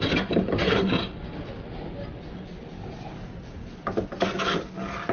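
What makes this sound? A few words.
hand plane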